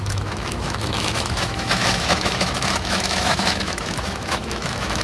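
Clear plastic bag crinkling and loose coco coir pattering into a plastic bucket as it is shaken out; a dense, rain-like crackle, busiest around the middle.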